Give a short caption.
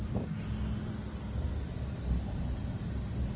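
Car on the move.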